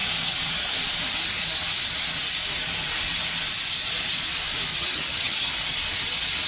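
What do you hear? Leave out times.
Steady steam hiss from a standing steam train, GWR Modified Hall 4-6-0 No. 6960, with steam escaping at the steam-heating connection between the tender and the carriages.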